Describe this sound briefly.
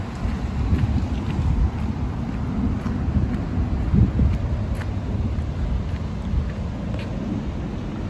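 Wind buffeting the microphone in a gusty, uneven low rumble.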